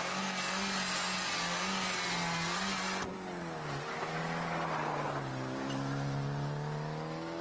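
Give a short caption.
A car engine running with its revs changing: a steady, strongly pitched note that dips and climbs several times.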